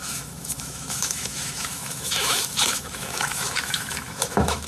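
Scattered light rustles and clicks of table-top handling, with one sharp thump about four and a half seconds in as a plastic drink cup is set down on the table.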